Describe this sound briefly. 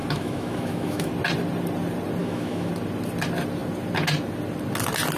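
A deck of oracle cards being shuffled by hand: scattered taps and clicks of cards.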